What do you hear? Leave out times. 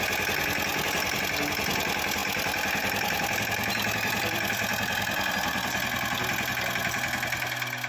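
Single-cylinder diesel engine of a Mahindra Yuvraj 215 mini tractor chugging steadily with a rapid firing beat as the tractor pulls a cultivator through the soil.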